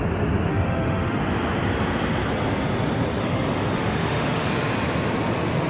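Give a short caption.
Manual metal lathe running steadily, its chuck spinning a metal workpiece while a cutting tool turns it.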